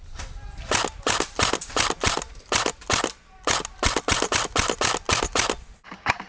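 Airsoft gun firing a rapid string of single shots, about four a second, each a sharp crack.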